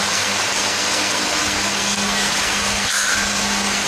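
Steady rushing of a forest creek running over rocks, with a low steady hum beneath it and one brief sharp sound about three seconds in.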